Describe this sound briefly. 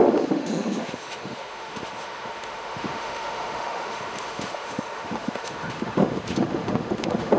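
Sneakers shuffling and scuffing on a concrete walkway and hands slapping arms during light sparring: a run of short knocks and slaps.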